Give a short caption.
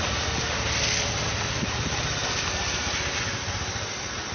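Motorcycle engine running at a steady pace while riding, with wind and road noise on the microphone.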